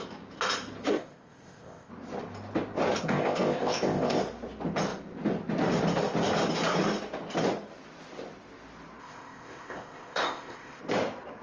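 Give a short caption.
Hard plastic clicks, knocks and rattles from a Husky Connect stacking tool box as the grey latches are worked and the top organizer box is unlatched and lifted off the stack.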